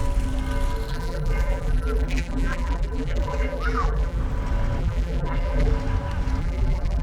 Reuterplatz, Berlin, Deutschland - 6pm churchbells
two churches at Reuterplatz ringing their bells at 6pm. Many churches were invited to ring their bells this day, for climate change to happen.
(Sony PCM D50, Primo EM172)